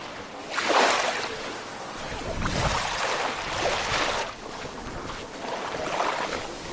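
Small sea waves washing in and drawing back, the water swelling in a surge every couple of seconds.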